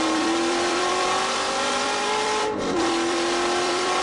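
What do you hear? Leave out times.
Stroked, supercharged C5 Corvette V8 accelerating hard through the gears, its note climbing in pitch and dipping briefly at each upshift, about five shifts in all.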